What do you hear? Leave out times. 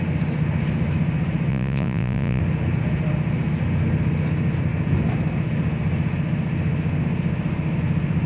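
Steady low rumble and hum of a moving CrossCountry diesel passenger train, heard from inside the carriage.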